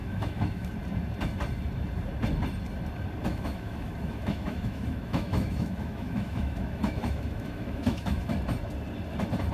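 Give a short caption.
ET2 electric train running along the line, heard from inside the passenger car: a steady low rumble of wheels on rails.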